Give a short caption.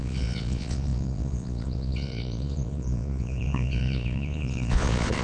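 Small birds chirping in quick repeated phrases over a steady low rumble.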